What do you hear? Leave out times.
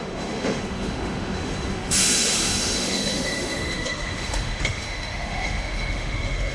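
Hong Kong tram running close by.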